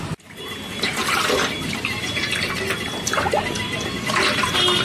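Hands sloshing and swishing a raw chicken around in a metal bowl of water, with small splashes and drips. It opens with a moment of rubbing as the chicken's skin and feathers are pulled off, which cuts off abruptly less than half a second in.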